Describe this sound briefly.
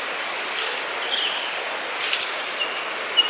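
Outdoor ambience in dry scrub woodland: a steady high hiss with a few short bird chirps and brief crackles.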